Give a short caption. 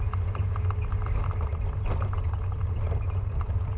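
Off-road vehicle driving up a gravel track, heard from inside the cab: a steady low rumble of engine and tyres on loose stones and dirt.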